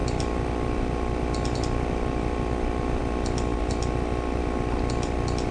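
Computer mouse button clicked repeatedly, in quick pairs and triplets every second or two, while the system fails to respond after a crash. A steady low electrical hum lies under the clicks.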